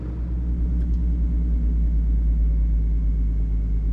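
Avro Shackleton's Rolls-Royce Griffon V12 piston engine running at a steady speed, a deep rumble heard from inside the aircraft's cockpit.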